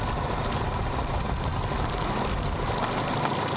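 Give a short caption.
Outboard motor running steadily at low speed, a constant low drone with a thin steady whine above it.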